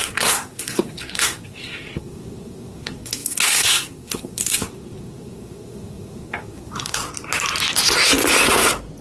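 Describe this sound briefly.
Close-miked eating sounds: crab and prawn shells being cracked and pulled apart by hand, with crunching and wet chewing of sauced seafood. The cracks and crunches come irregularly, with a few louder bursts.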